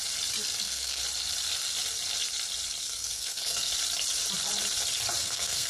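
Marinated chicken pieces shallow-frying in hot oil in a wok, a steady sizzle. It grows louder about two-thirds of the way through as tongs turn the pieces over.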